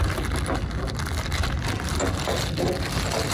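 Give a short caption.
Clear plastic bag of new bolts crinkling as it is handled, with the metal bolts clinking inside.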